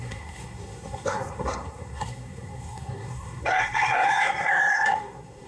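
A rooster crowing once, about four seconds in: a few quick notes running into a longer held final note, about a second and a half in all.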